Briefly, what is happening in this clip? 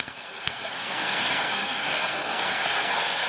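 Firework fountain (gerb) in a lancework set piece, hissing as it sprays sparks out of the champagne bottle's neck.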